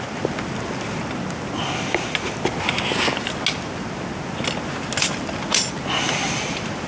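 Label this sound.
trap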